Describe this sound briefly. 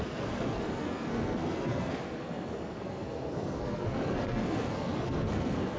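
Ocean surf washing onto a beach, recorded through a camera's built-in microphone and distorted.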